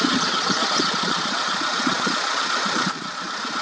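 A vehicle engine idling steadily, with a steady high hum over it; the higher sounds drop away slightly about three seconds in.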